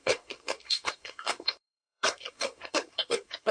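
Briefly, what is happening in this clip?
Close-miked eating sounds.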